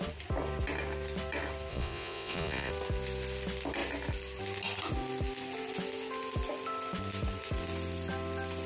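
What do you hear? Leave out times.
Semolina batter sizzling gently on a nonstick tawa over a low flame, with a spoon tapping and scraping on it as mashed green peas are spread over the top.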